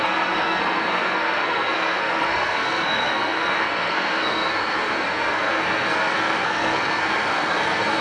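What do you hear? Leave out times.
Boeing 747-400's four General Electric CF6-80C2 turbofans at taxi power as the jet rolls past close by: a steady, loud jet rumble with a whine.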